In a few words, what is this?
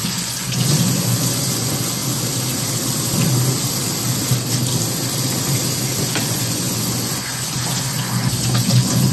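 running tap water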